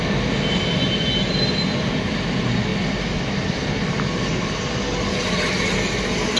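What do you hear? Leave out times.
Steady rumbling background noise, even in level throughout, with no distinct events.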